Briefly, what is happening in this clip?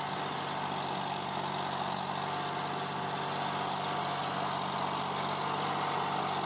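John Deere 5310 tractor's three-cylinder diesel engine running steadily under load as it pushes a front leveling blade through straw and soil.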